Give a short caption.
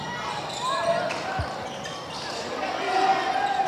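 Indoor basketball game: a basketball bouncing on the hardwood court, short squeaks of sneakers, and the crowd's voices calling out and chattering.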